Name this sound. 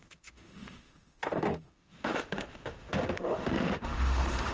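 kayak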